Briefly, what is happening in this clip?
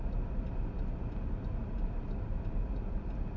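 Road and engine noise inside a moving car's cabin, a steady low rumble.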